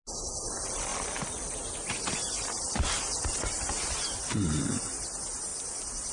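Steady chirring of insects, broken by a few sharp thumps, the loudest two about two and a half seconds in and half a second apart.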